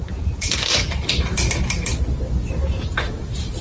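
Scattered faint clicks and taps of hand tools and small metal parts being handled on an engine, irregular, most of them in the first half.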